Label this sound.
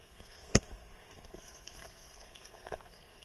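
ambience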